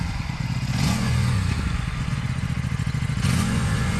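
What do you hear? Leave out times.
Aprilia RS 457 parallel-twin engine firing up, settling to a steady idle.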